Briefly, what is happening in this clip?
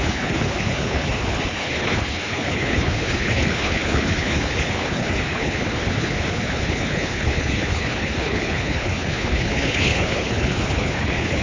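Sea surf washing onto a sandy beach, a steady rush of breaking waves, with wind on the microphone.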